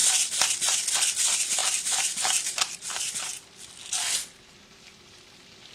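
Hand-twisted pepper mill grinding black peppercorns: a rapid run of dry crackling clicks that stops about three and a half seconds in, with one short burst after.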